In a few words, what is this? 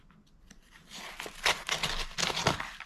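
scissors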